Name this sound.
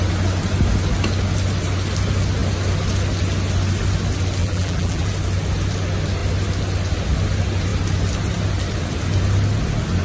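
rain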